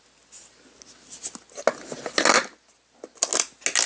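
Small ornaments and a little pencil being handled in a plastic compartment tray: short clusters of light clicks and rattles, loudest about two and a half seconds in and again near the end.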